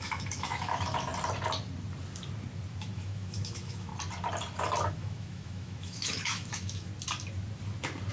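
Flavored water poured from a plastic bottle into a clear plastic cup, splashing, in two main pours: one lasting about a second and a half near the start, and another shorter one a little before the middle.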